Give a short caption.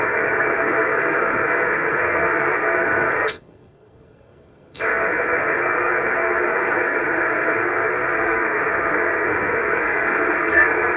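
Steady receiver hiss and static from a Yaesu FT-450D's speaker on the 11-metre band.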